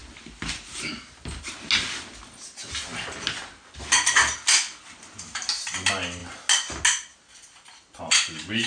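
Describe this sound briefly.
Handling of a canvas tent on a wooden floor.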